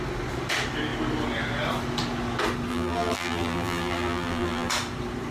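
About five sharp taps or knocks at irregular intervals, over a steady low hum.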